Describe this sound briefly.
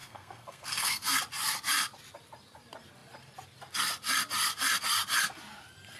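Homemade handsaw, its blade cut from an old sawmill blade with freshly filed teeth, sawing a thin wooden strip in quick back-and-forth strokes.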